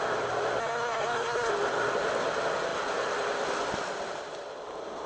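Model train running past at close range: the cars roll over the track with a steady, loud rolling noise, which eases slightly about four seconds in and then picks up again.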